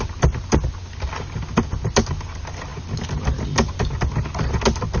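Typing on a computer keyboard: irregular keystroke clicks, several a second, over a steady low hum.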